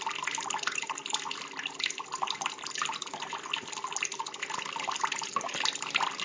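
Thin stream of water running from a kitchen mixer tap and trickling, splashing into a stainless steel sink, steady and unbroken.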